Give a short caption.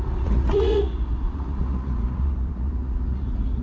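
Steady low rumble of car engines and tyre noise in city street traffic while driving.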